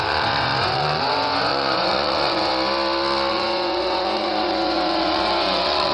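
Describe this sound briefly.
Modified 4x4 pulling truck's engine at full throttle dragging a weight-transfer sled.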